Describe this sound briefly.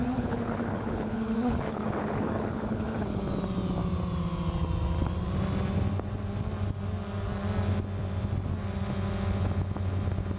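DJI Phantom quadcopter's electric motors and propellers buzzing steadily, heard from the camera mounted on the drone as it climbs. The pitch dips and rises as the motors speed up and slow down.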